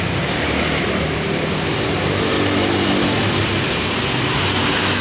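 A steady low engine hum mixed with street traffic noise, swelling a little near the end.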